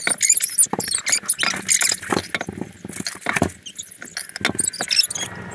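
Irregular clicks, taps and wet squishing from handling thawed tomatoes in a bowl while their excess liquid is poured off.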